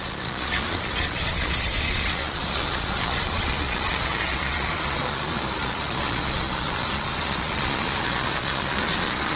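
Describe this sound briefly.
Loaded cargo truck's diesel engine running steadily at low speed as the truck creeps and turns through a tight gateway.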